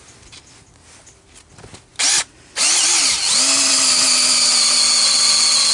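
Cordless drill boring a pilot hole for a bolt tap into the steel frame. The trigger is blipped briefly about two seconds in. Then the drill runs for about four seconds, its whine wavering at first and then holding steady, before stopping suddenly.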